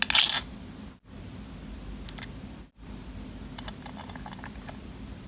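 The small metal lid of a miniature cooking pot clinks sharply against the pot's rim as it is handled and lifted off. This is followed by a few faint, light metallic clicks.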